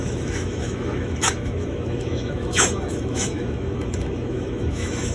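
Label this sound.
athletic tape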